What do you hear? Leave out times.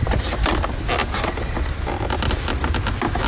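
Irregular plastic clicks and taps from hands and a screwdriver working at clips on the back of a Land Rover LR3's removed plastic front bumper cover, over a low rumble.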